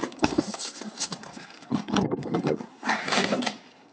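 Footsteps crunching on loose gravel: an irregular run of short, loud crunches and knocks.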